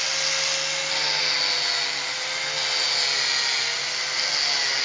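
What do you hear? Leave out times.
Electric angle grinder running against the edge of a wooden door, its whine wavering in pitch as it is pressed into the wood.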